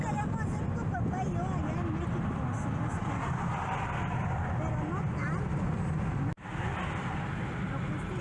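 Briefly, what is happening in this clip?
Steady road and engine noise inside a moving Mazda car's cabin.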